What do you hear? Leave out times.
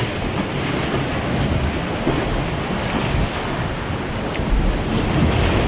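Sea waves surging and splashing among concrete tetrapod breakwater blocks, a continuous noisy wash that swells and ebbs, with gusty wind buffeting the microphone.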